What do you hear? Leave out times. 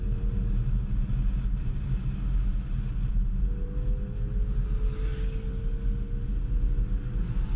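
Ford Focus ST at track speed heard from inside the cabin: a loud, steady low rumble of engine, tyre and road noise.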